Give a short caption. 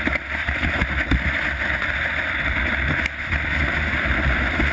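Rossignol skis hissing and scraping over snow on a fast downhill run, under a steady low rumble of wind on the camera microphone.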